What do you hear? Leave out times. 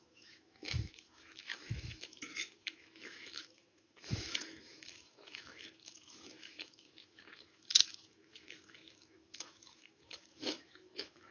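A person chewing and crunching mouthfuls of chicken biryani close to the microphone, in irregular crunchy bites with a few sharper clicks.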